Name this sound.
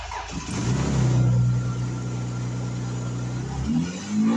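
car engine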